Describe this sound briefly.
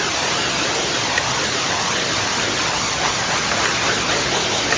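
Pressurised pump sprayer hissing steadily as its wand mists traffic film remover onto a car's wheel and lower bodywork, with a few light clicks.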